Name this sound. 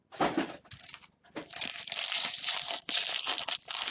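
foil wrapper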